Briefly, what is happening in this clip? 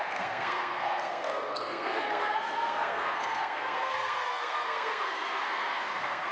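Basketball game sound in a gym hall: a ball bouncing on the court, with a steady din of crowd voices and shouts from the stands.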